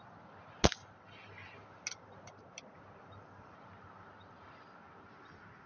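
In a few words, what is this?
air pistol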